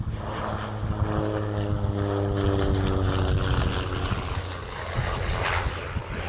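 Cessna 208 Caravan's single turboprop engine and propeller passing close by. It grows louder over the first few seconds, and its propeller tone drops in pitch as it goes past.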